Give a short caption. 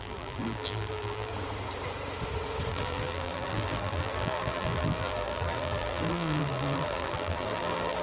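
Farm tractor's diesel engine running under load as it pulls a mouldboard plough through the soil, growing steadily louder as it approaches.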